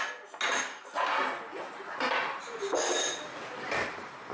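A handful of sharp clinks and clatters of small hard objects being knocked or handled, about five in all, spread irregularly.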